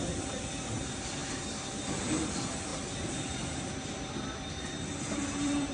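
Steady drone of injection molding machinery on a plant floor, with thin steady high whines over a low rumble. A brief extra hum joins in about five seconds in.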